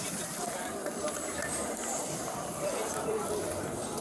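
A police patrol bicycle being handled and set off: a few sharp clicks and knocks from its parts, the sharpest about one and a half seconds in, over a steady background hiss.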